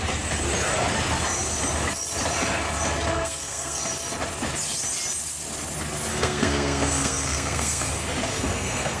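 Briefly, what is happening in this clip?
Freight wagons rolling past close by, their wheels clattering on the rails and squealing shrilly, over the steady low rumble of the diesel locomotives hauling the train.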